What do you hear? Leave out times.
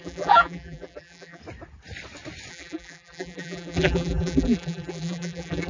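Red junglefowl rooster clucking in short calls again and again.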